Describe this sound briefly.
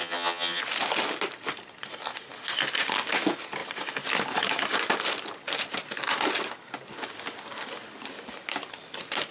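Clear plastic sleeves and paper sticker sheets crinkling and rustling as hands sort through them, in irregular bursts with short pauses.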